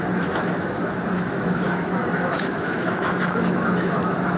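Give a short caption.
Ferry's engines giving a steady low hum, under indistinct murmur of passengers' voices.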